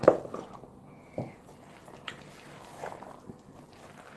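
Diced zucchini tipped into a plastic mixing bowl of cake batter, with a sharp knock just after the start and a smaller one about a second later. Then faint soft scrapes and squelches as a spatula stirs the cubes in.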